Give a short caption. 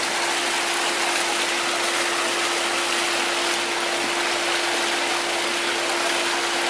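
Water running steadily down a rock water slide, an even rushing sound.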